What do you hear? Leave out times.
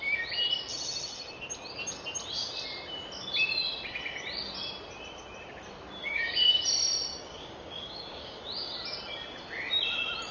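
Birds chirping and singing, with repeated short high calls and trills over a faint steady hiss.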